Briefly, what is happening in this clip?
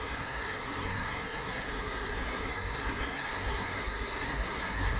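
Motorcycle riding in slow traffic.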